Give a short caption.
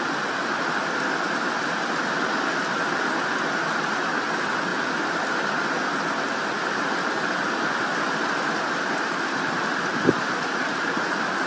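Steady rain falling on garden leaves and grass, an even hiss that holds constant.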